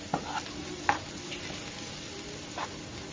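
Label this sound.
frying pan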